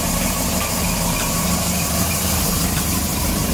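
1979 Volvo 244's engine idling steadily at about 900 rpm, on a car with an exhaust leak.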